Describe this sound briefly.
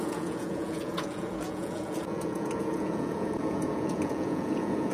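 Eggs sizzling on a large flat iron griddle, with scattered sharp clicks as more eggs are cracked open over it.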